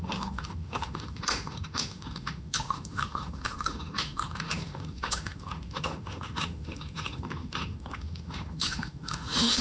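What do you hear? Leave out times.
Close-miked chewing and biting of boiled beef rib meat and vegetables: wet mouth clicks and smacks throughout.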